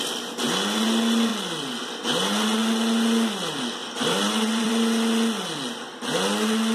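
Kitchen mixer grinder run in short pulses of about two seconds each, the motor rising to speed and winding down every time. This is roasted peanuts being ground only to a medium-coarse powder, not fine.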